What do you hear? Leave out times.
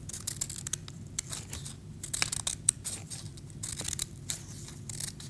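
Scissors snipping a row of slits into folded brown paper-bag paper: a run of short, faint cuts.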